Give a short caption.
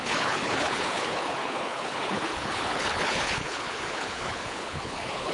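Shallow ocean surf washing in, with wind buffeting the microphone.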